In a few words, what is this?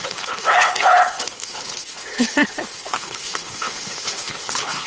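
dog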